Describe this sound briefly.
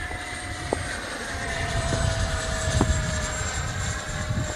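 Electric ducted fan of a Freewing MiG-21 RC jet whining steadily in flight, with a high whistle above the main tone.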